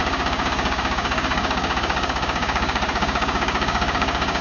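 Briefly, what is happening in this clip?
Tractor diesel engine running steadily with a fast, even clatter.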